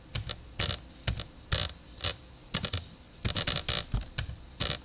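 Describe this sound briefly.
Typing on a computer keyboard: irregular runs of quick keystroke clicks.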